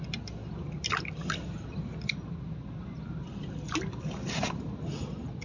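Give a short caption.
Light water sloshing and handling noises, with a few brief splashy rustles and one sharp click, over a steady low background rumble.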